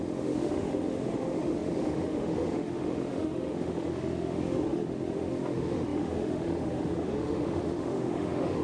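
Loud, steady rumble of breaking surf and wind buffeting the microphone, with a steady low hum underneath.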